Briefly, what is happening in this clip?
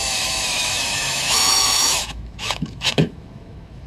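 Cordless drill-driver driving wood screws into plywood.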